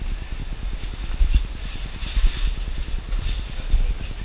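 Footsteps of people walking across a floor, with uneven low thuds and some clothing rustle, and a sharp click at the very start.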